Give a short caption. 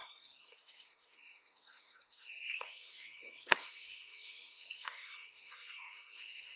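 Birds chirping and insects trilling in a steady high chorus, with about half a dozen short sharp clicks scattered through.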